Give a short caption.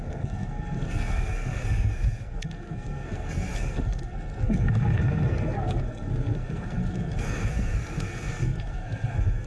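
Scuba diver breathing through a regulator underwater: a hissing inhale.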